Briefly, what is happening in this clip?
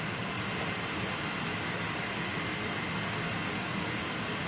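Jet aircraft engines running on the ground: a steady roar with a high whine of several held tones.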